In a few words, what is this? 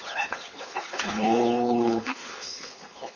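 cow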